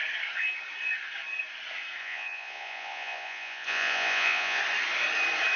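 Revlon One-Step hot-air brush dryer running: a steady rush of air with a thin high whine over it. It drops quieter for a few seconds, then comes back louder all at once about four seconds in.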